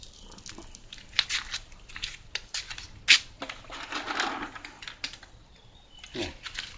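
Irregular crinkling and crackling clicks, several a second, like something dry or crinkly being handled. A short low falling sound comes near the end.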